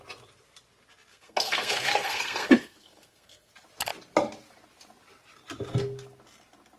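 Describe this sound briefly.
Liquid poured from small plastic cups into a red plastic cup in a few short pours.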